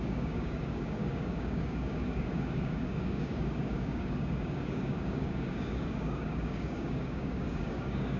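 Steady low mechanical hum of a rolled-ice-cream cold plate's refrigeration unit running, keeping the frosted steel pan frozen.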